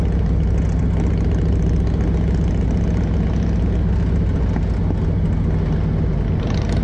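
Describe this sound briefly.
Harley-Davidson motorcycle engine running steadily at an easy cruising speed, with wind and road rush over it.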